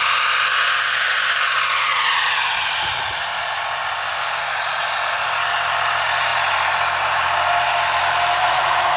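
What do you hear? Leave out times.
Fiat 480 tractor's diesel engine running steadily.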